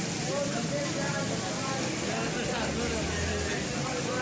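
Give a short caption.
Chapli kababs deep-frying in a wide karahi of fat, a steady sizzle of bubbling oil, heard under nearby voices and street traffic noise.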